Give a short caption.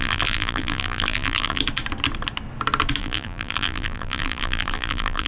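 Rapid, continuous typing at speed-test pace on a TGR Alice split 60% mechanical keyboard with a brass plate, GMK keycaps and lubed 68 g Gateron Black Ink linear switches.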